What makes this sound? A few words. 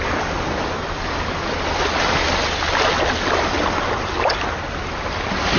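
waves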